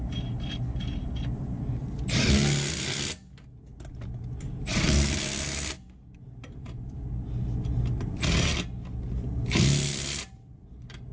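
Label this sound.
impact wrench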